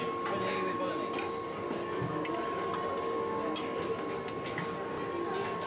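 Buffet-counter clatter: sharp clinks of serving ladles against steel pans and dishes over a busy kitchen background, with a steady high whine of two held tones.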